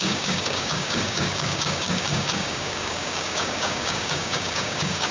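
Felting needle stabbing repeatedly through wool, faint soft pokes about four a second, with a short pause about halfway.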